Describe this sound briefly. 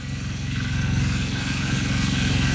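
Engine of an unseen motor vehicle, growing steadily louder as it approaches and passes close by.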